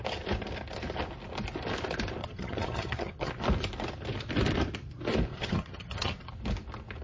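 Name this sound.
plastic bag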